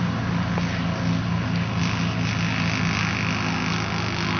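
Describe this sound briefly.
Model aircraft engine, an ASP 400 converted from glow to petrol with a Walbro carburettor, running steadily in flight as the plane comes in low.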